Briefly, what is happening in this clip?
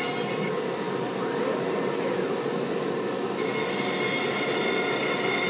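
Home-built CNC router running, cutting bolt holes in MDF with a quarter-inch upcut spiral bit.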